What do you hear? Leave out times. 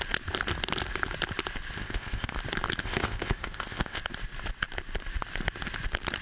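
Flash-flood waterfall spray pelting close to the microphone: a steady rush of falling water.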